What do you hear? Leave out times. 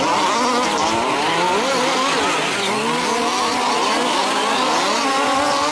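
Several 1:5-scale RC short course trucks racing together, their small two-stroke petrol engines revving up and down, the overlapping engine pitches rising and falling constantly.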